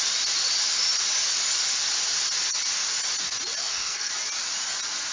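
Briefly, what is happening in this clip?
An F-16's turbofan jet engine spooling up on a test stand inside a hush house.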